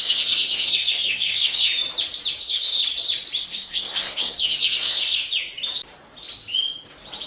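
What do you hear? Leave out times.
Domestic canary singing: long phrases of fast trills and rolls, with brief breaks between phrases.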